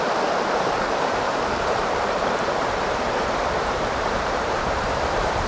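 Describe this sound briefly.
River water rushing over a shallow, stony stretch: a steady, even rush, with low wind rumble on the microphone now and then.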